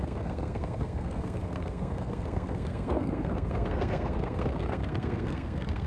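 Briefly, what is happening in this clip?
Jet boat underway on a river: steady engine and water-jet noise, with wind noise on the microphone.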